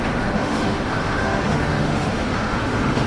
Osaka, Nipponbashi district - watch vendor
a guy selling watches of a table on the street singing his sales pitch. unfortunately for the recording he caught the attention of a customer.
泉北郡 (Senboku District), 近畿 (Kinki Region), 日本 (Japan), 31 March 2013, 12:54